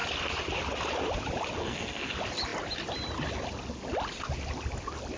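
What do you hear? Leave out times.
Water sloshing and splashing irregularly as people wade chest-deep through a muddy creek.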